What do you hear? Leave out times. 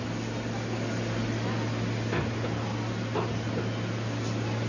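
Inside a New York City subway car on the J line.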